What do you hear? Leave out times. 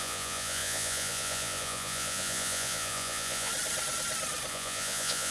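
Brass Hero's steam engine (aeolipile) spinning under steam.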